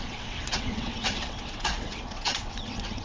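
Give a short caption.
Hands working dry, crumbly soil, planting seedlings.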